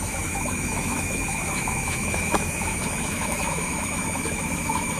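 Steady rush of water flowing in a concrete channel, with a constant high chirring of night insects over it. A single faint click a little before the middle.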